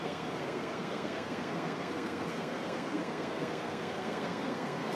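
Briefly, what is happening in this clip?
Inside a 1966 MR-63 rubber-tyred Montreal metro car running through a tunnel: a steady loud rumble from the running gear.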